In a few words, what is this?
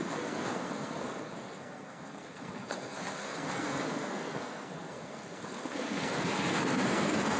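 waves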